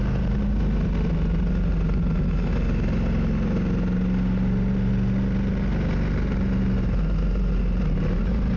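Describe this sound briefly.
Motorcycle engine running on the move, its pitch rising several times as it accelerates, over a steady low rumble.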